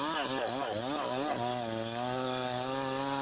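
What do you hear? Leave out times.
Two-stroke chainsaw cutting into a large tree trunk, its engine pitch wavering as the chain bites under load.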